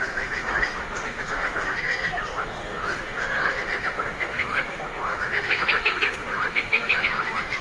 Croatia, Plitvička Jezera - frogs plitvička jezera national park
lots of frogs at a lake in plitviĉka jezera national park.